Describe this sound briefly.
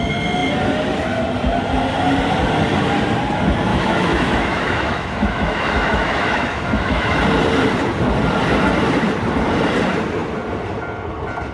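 Keisei 3000-series electric commuter train passing over a level crossing: a whine rising in pitch as it gathers speed.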